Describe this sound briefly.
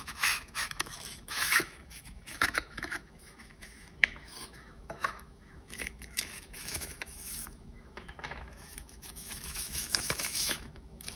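Paper and cardboard packaging being handled.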